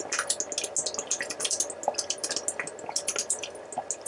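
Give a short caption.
Thin plastic water bottle crackling and clicking as a man drinks from it. A few separate clicks come first.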